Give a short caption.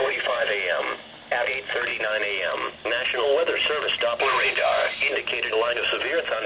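Speech from a weather radio: a broadcast voice reading a severe thunderstorm warning, in phrases with short pauses.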